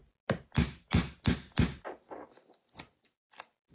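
Wooden mallet knocking a bent stainless-steel watch bracelet clasp flat against a wooden bench: six sharp knocks about three a second, followed by lighter metallic clicks as the clasp is handled.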